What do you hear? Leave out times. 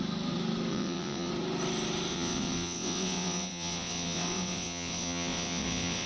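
Hydraulic scrap-metal baler running: a steady mechanical hum and whine from its hydraulic pump motor as the press cylinders work.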